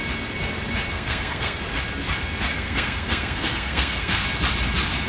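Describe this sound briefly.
Freight train cars rolling past on the rails.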